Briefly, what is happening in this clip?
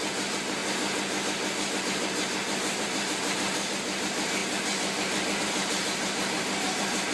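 Shellfish-processing machinery running steadily: a perforated stainless-steel conveyor line carrying top shell sea snails, a loud, even mechanical noise with a steady hum under it.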